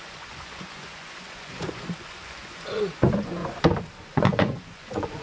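A few sharp knocks and clatters on a small boat's hull about two and a half to four and a half seconds in, as a paddle is handled, over a steady hiss of light drizzle.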